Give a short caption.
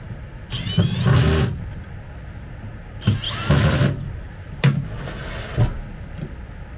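Handling noise from a chipboard drawer pedestal being assembled: scattered knocks, clicks and scrapes of particleboard panels and metal drawer runners as a drawer is fitted into the cabinet.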